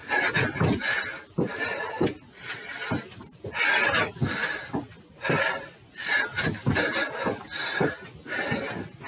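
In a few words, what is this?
breathing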